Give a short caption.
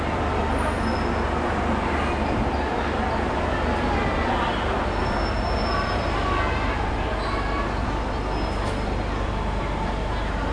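MTR Disneyland Resort Line electric train pulling in alongside the platform and slowing.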